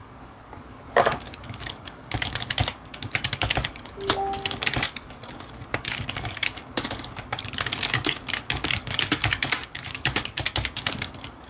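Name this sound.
typing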